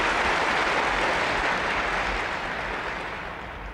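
Audience applauding, an even patter of many hands clapping that fades away gradually through the second half.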